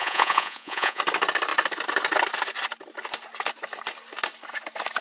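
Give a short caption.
A cardboard shipping box being cut open with a small blade and its flaps pulled apart.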